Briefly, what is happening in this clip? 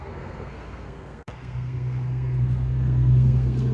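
Big diesel truck engine idling: a steady low drone.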